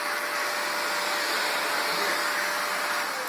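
Vacuum cleaner running steadily, its hose drawing at a person's sock feet. Near the end its whine starts to fall in pitch as the motor winds down.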